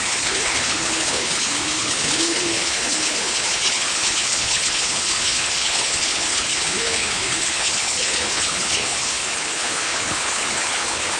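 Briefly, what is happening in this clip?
Steady rushing of flowing water, an even noise that holds at the same level throughout.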